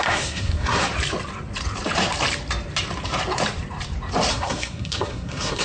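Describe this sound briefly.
A large dog slapping its front paw into a metal water bowl again and again, splashing water out with each stroke.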